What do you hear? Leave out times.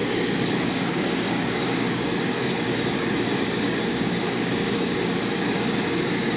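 Loud, steady drone of running machinery with a thin, high, steady whine through it.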